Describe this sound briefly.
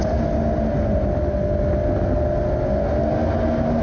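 Jet boat running steadily through the water, a loud, constant engine drone with a slightly wavering whine over it.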